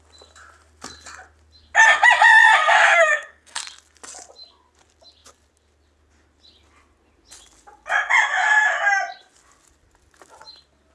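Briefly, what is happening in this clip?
Gamecock roosters crowing.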